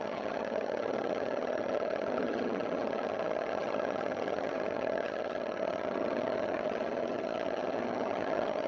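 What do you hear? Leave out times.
Papp two-cylinder noble gas engine running steadily at a constant speed, with a strong steady tone that does not change.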